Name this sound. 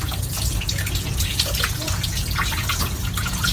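running tap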